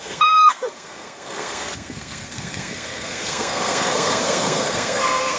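Small sea waves breaking at the shoreline and washing up the sand, the rush of surf swelling to its loudest about three and a half seconds in and then fading. Just under half a second in, a short high-pitched cry from a child cuts through.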